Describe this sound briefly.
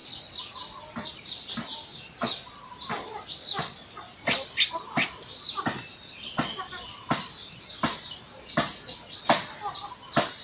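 Young streak-eared bulbul calling.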